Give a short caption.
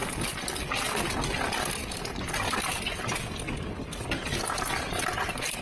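Mountain bike rolling down a loose, sandy dirt trail: tyres crunching over dirt and ruts, with the bike's chain and parts rattling in many quick clicks and knocks.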